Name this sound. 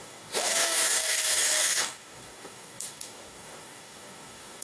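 cordless drill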